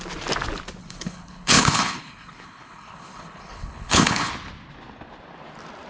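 Two shotgun shots about two and a half seconds apart, each with a short echoing tail. A softer rustle rises about half a second in, before the first shot.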